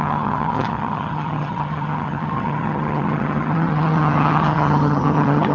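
Road traffic: a steady engine hum that swells as a vehicle passes about three and a half seconds in, then eases off near the end.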